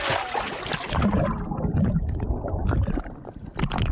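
Water splashing and churning right at the camera as a person's leg plunges into a cold spring pool. After about a second the sound turns muffled and rumbly, with knocks and gurgling, as the camera goes under the surface.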